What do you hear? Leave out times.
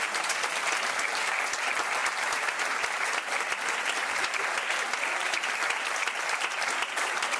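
Audience applauding steadily, a dense, even clapping that holds throughout.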